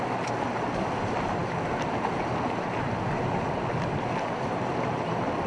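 Honda 15 four-stroke outboard motor running steadily, pushing a small open boat through the water.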